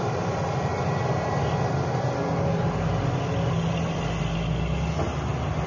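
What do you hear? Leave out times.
Diesel engine of a SANY hydraulic excavator running steadily with a low drone as it digs and loads soil into a dump truck.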